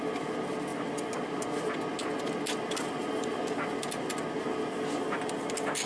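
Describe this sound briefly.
Quarter-inch ratchet clicking as bolts are snugged into an aluminium engine cover.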